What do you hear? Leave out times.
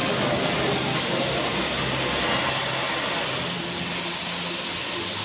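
Steady hiss of steam venting from the open cylinder cocks of narrow-gauge steam locomotive No. 340, an 1881 Baldwin, as it rolls slowly forward.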